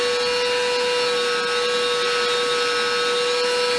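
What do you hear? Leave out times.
Shop vacuum running with a steady whine, its hose sucking MDF dust and chips off a freshly CNC-cut sheet.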